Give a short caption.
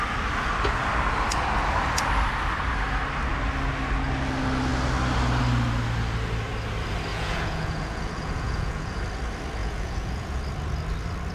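Road traffic: cars and other vehicles passing, their engine notes slowly rising and falling in pitch over a steady low rumble.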